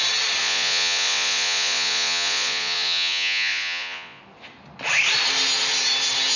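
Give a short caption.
Cordless drill boring into the steel body of the cab in four long runs.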